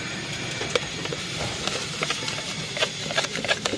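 A spoon clicking and scraping against a plastic mug as puffed rice is stirred with chopped onion and spices to mix jhalmuri, the clicks coming faster in the second half, over a steady background hiss.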